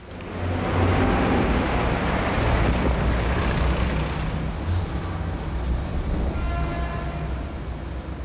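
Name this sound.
traffic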